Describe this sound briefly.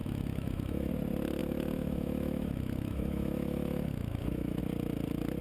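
Motocross dirt bike engine revving up and down over and over as the rider works the throttle around the track, with brief drops where the throttle is chopped or a gear is changed.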